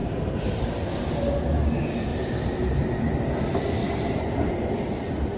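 Steady low rumble with patches of high hiss and a faint squealing tone, typical of a metro train running through an underground station.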